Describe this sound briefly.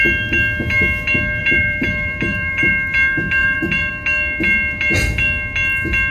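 Railway tank cars rolling through a level crossing, with a low rumble and wheels clacking over the rail joints, while the crossing's warning bell rings steadily.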